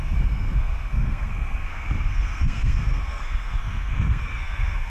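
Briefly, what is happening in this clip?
A steam locomotive hauling a rake of coaches runs along the line some way off. Wind buffets the microphone throughout in loud, irregular low gusts that largely cover the train.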